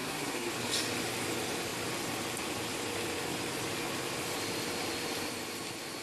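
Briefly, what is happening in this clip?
Manual lathe running at low speed, its 0.125-inch parting blade cutting steadily through a 4-inch bar of 17-4 stainless steel: an even mechanical hum with cutting noise, the cut sounding good.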